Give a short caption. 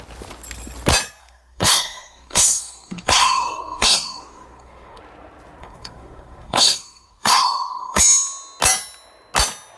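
Gunshots at steel targets in a cowboy action shooting stage, with the steel ringing after many hits.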